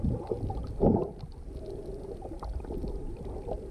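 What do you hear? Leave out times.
Muffled underwater water noise from swimming while snorkelling: uneven low sloshing and gurgling surges.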